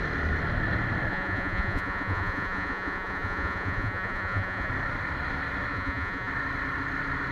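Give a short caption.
Motorcycle engine running on the move, under steady wind rush on the helmet camera's microphone.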